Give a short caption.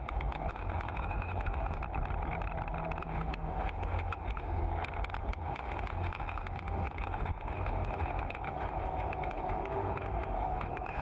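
Sea-Doo personal watercraft running steadily at speed, its engine mixed with the rush of water spray thrown up around the hull.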